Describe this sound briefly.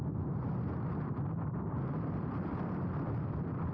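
Wind buffeting the microphone: a steady rumbling rush, heaviest in the low end.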